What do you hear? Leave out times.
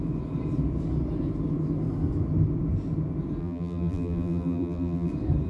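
Tram running, heard from inside the car: a steady, even rumble with a faint high steady tone over it and a few light ticks.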